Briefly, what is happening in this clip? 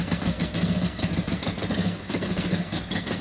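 Freshly rebuilt 1955 Harley-Davidson Panhead V-twin engine running on a run stand with short open pipes.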